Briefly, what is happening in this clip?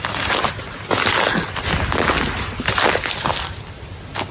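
Footsteps walking over a dry forest floor.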